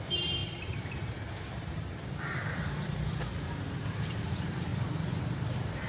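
Crows cawing a few times, scattered short calls over a steady low background rumble.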